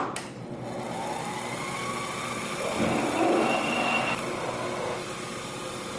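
A sharp clack, then a Sherline mini mill's spindle motor spinning up with a rising whine and running steadily while a size 20 drill bit is fed into an aluminum block.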